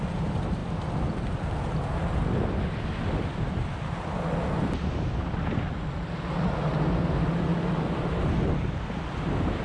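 Icebreaker's hull pushing through pack ice: a steady low rumble of ice grinding along the hull, with heavy wind noise on the microphone.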